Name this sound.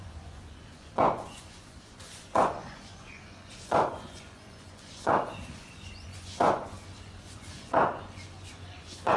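cricket bat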